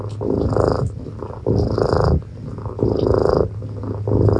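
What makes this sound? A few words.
cat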